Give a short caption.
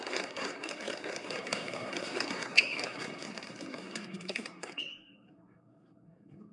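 Upright vacuum cleaner being pushed unpowered across the floor, its plastic wheels and body rattling in quick clicks, with a couple of short squeaks.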